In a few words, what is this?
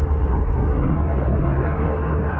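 engine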